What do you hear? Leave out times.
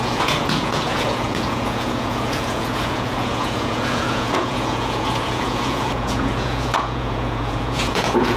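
Dough being shaped by hand on a bakery work bench: scattered light knocks and taps.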